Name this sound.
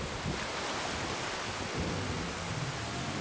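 ocean waves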